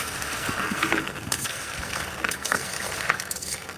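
Hot cooking oil sizzling with a dense crackle of many sharp little pops. It cuts off abruptly near the end.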